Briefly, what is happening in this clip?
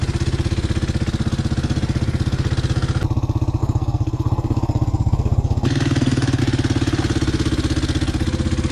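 Single-cylinder-sized ATV engine running steadily at a low, even idle close to the microphone, with no revving.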